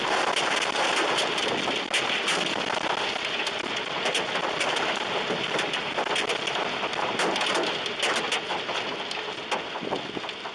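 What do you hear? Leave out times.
Tornado winds driving rain against a car, heard from inside: a loud, steady rush with many sharp hits on the body and windshield.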